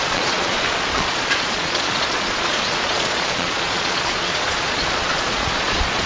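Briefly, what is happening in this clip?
Steady rain falling, an even hiss of raindrops with no let-up, with a few faint high chirps now and then.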